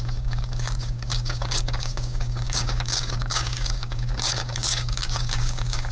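Thin paper being torn by hand into small strips, a run of short, irregular rips.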